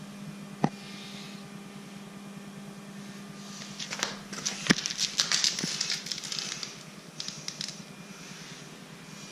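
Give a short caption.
Handling noise from a handheld camera moved around a bicycle: rubbing, scattered knocks and clicks.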